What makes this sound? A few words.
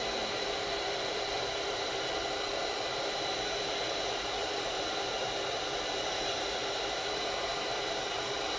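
heat gun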